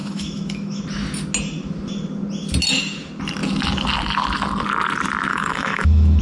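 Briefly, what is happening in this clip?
Ceramic mugs clinking on a stone countertop with a few sharp knocks of the mugs and a teaspoon.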